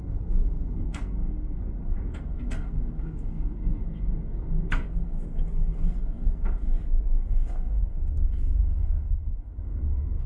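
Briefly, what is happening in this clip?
Steady low rumble of the ferry's engines and hull underway, heard inside a cabin.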